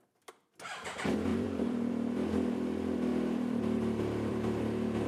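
A 2016 Yamaha YXZ1000R's three-cylinder engine is started: a click, then the engine catches about a second in, picks up briefly and settles into a steady idle. It is being run to warm the oil so it drains more easily before an oil change.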